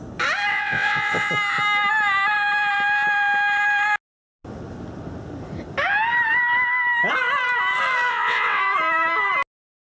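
Two long, high, dog-like howls of about four seconds each, the first held at a steady pitch and the second wavering and breaking near its end.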